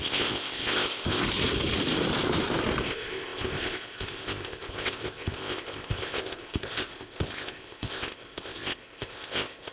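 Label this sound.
snow crunching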